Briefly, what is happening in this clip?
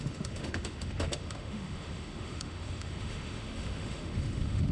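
Riding a bicycle: wind rumbling on a chest-mounted camera's microphone, with scattered sharp clicks and rattles.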